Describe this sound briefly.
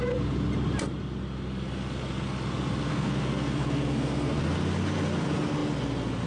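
Diesel engine of a Caterpillar 325CL excavator running steadily, its note shifting a few times as the engine speed changes.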